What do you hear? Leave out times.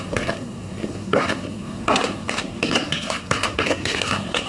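A spatula scraping sponge-cake batter out of a mixing bowl into a lined baking tin.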